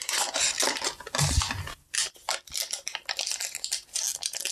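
Handling of a small cardboard blind box and the crinkly plastic bag inside it: a run of rustles and crackles as the toy is pulled out and the bag handled, with a brief pause about two seconds in.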